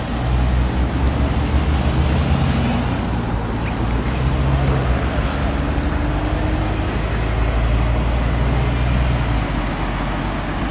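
Road traffic: engines of cars and a city bus running on the road, a steady low hum under a constant rumble of traffic.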